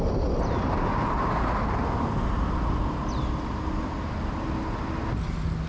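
Wind rumble and road noise on a bike-mounted camera's microphone, with traffic hiss that swells about a second in and eases near the end. Two short falling whistles cut through it.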